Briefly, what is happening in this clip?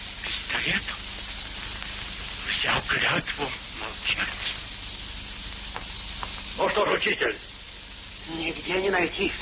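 Steady hiss of an old optical film soundtrack, with a few brief snatches of speech breaking through.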